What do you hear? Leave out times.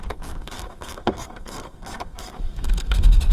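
Hand socket ratchet clicking rapidly as an 8 mm bolt is backed out.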